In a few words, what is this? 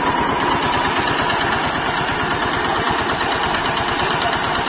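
tractor engine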